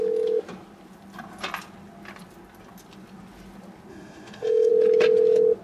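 Phone ringback tone of an outgoing call: a steady low tone sounding twice, a short ring near the start and a longer one near the end. The second ring cuts off abruptly as the call is answered.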